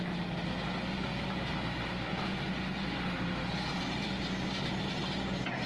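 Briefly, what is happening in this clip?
Kobelco SK200 hydraulic excavator's diesel engine running steadily under working load as the boom and arm move.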